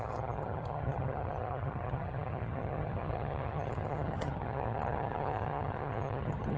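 Jet airliner's engines, a steady rushing noise over a low rumble.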